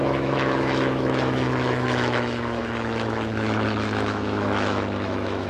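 Rolls-Royce Kestrel supercharged V12 piston engine and propeller of a Hawker Fury I biplane flying past, running steadily with its pitch slowly falling as it goes by.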